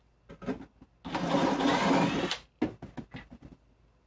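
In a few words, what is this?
cordless drill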